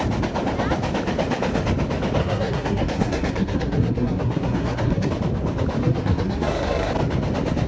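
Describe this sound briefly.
Railway train running along the track, a steady rumbling clatter.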